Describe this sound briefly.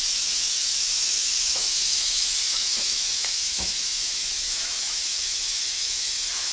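A steady high hiss.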